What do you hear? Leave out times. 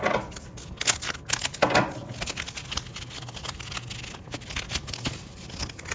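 Foil wrapper of a Pokémon 151 booster pack crinkling and tearing as it is ripped open, with irregular sharp crackles as the cards are slid out of it.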